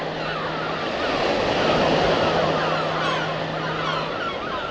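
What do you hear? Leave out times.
Sea surf washing in a steady swell, with many short bird calls chattering over it and a low hum that comes and goes several times.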